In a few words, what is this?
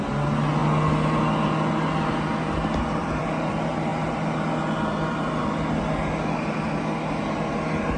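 hand dryer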